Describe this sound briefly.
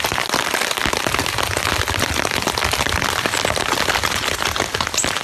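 Raindrops hitting a tarp overhead, heard from underneath as a dense, irregular patter of sharp ticks.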